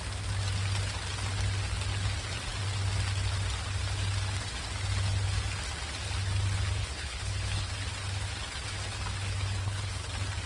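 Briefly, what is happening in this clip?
Steady rain falling and pattering on surfaces.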